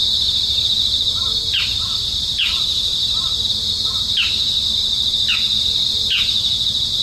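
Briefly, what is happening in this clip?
Steady high-pitched insect chorus with a bird calling over it.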